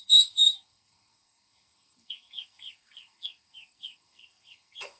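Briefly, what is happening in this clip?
Ducklings peeping.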